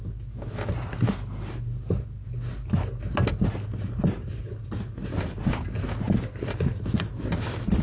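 Screwdriver and screw being worked by hand into a plastic interior trim panel: irregular clicks and knocks of metal on plastic, loudest in a cluster a few seconds in, over a steady low hum.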